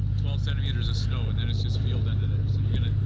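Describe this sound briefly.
Dirt bike engine idling steadily close to the microphone.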